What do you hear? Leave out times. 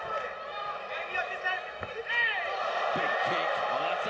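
Arena crowd shouting and cheering during a stand-up exchange of an MMA fight, many voices overlapping.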